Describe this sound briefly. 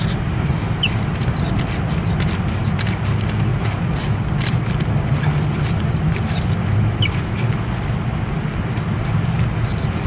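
A few short, high squeaks and scattered light clicks as a glow plug is slowly turned out of a 2004–06 Sprinter's aluminium cylinder head with a ratchet and extension. The squeaks come from the steel glow-plug threads turning in the aluminium head. A steady low hum runs underneath.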